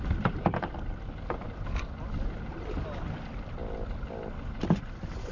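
Steady low rumble of a fishing boat at sea, engine and wind on the microphone, broken by a few short sharp knocks, the loudest about four and a half seconds in.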